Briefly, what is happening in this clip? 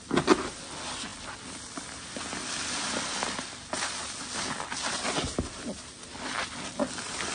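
Wet, detergent-soaked sponge being squeezed.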